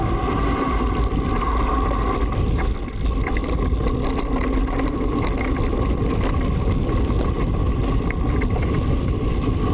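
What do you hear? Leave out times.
Mountain bike ridden over a rough stony lane, heard from a GoPro on the bike: wind buffeting the microphone and tyres running over gravel, with many short knocks and rattles from the bumps.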